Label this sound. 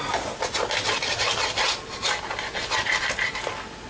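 kitchen knife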